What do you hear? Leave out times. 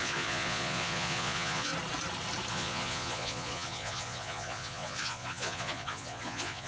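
Watery clay slip pouring from a metal bucket and trickling through a window-screen strainer into the bucket below, with a few sharp clicks.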